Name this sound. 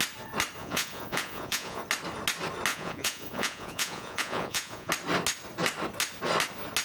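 hammer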